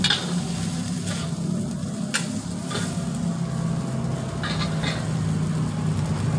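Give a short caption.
Noodles stir-frying in a steel wok: a steady sizzle.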